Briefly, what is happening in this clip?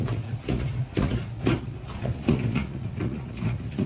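A metal ladle clanks and scrapes against a wok as noodles and cabbage are stir-fried and tossed, with irregular clanks over the steady low rumble of a gas wok burner.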